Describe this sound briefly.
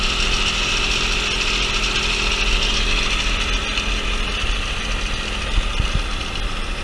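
Wind and water noise from a sailing yacht under way, heard on a deck-mounted camera.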